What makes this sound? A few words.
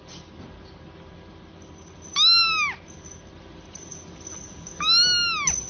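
kitten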